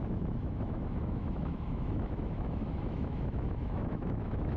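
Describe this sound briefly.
Wind rushing over the microphone of a camera riding along in a bicycle race at speed: a loud, steady rush, heaviest in the low end.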